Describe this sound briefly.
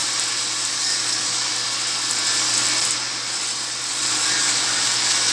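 Shielded metal arc (stick) welding.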